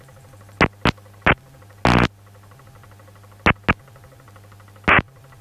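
Audio from a gyroplane's headset/radio feed in flight: a faint steady hum broken by about nine short, loud crackles of static, the longest about two seconds in.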